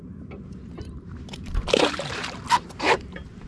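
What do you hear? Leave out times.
Irregular scrapes and knocks from handling a freshly caught triggerfish and fishing tackle on an inflatable paddle board.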